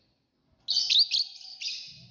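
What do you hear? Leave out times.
Lovebirds calling.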